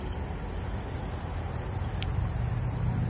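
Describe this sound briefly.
Insects in the trackside vegetation trilling as one steady, unbroken high-pitched tone.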